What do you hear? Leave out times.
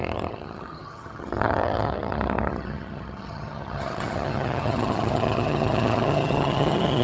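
Scania S500 truck's engine running through an open, unsilenced exhaust pipe as the truck drives close past.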